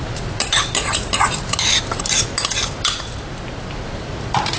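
A metal fork clicking and scraping against a small cup and a mixing bowl while knocking out the last of the wheat germ. There is a quick run of light clicks for a couple of seconds, then two more near the end.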